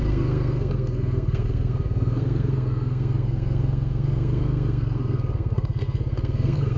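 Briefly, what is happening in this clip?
ATV engine running as the quad is ridden along a trail, heard from the rider's seat, its pitch wavering up and down a little with the throttle.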